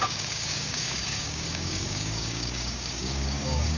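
Insects chirping in a fast, even pulse over a soft, steady hiss of food frying in a pan on a portable camping gas stove.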